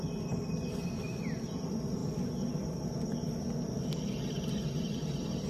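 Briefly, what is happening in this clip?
Insects chirring steadily.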